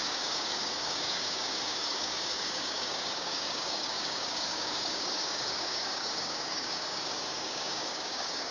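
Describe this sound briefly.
Abrasive cloth slitting machine running: circular blades slitting a wide roll of abrasive cloth into narrow strips as they wind onto the rewind shafts. It makes a loud, steady, high-pitched rushing hiss.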